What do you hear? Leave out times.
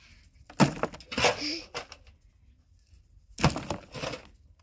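Shovelfuls of stony rubble and earth dumped into a metal wheelbarrow, each landing with a rattling crash.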